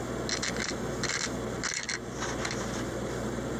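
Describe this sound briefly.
Small metal parts of a TSA combination luggage lock being picked at and lifted out with a thin metal tool: scattered light clicks and scrapes, a few sharper ones among them.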